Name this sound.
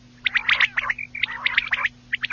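quail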